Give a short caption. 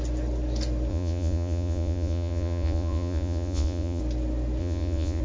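Steady low hum with two faint steady higher tones under it, and a few light clicks and ticks scattered through.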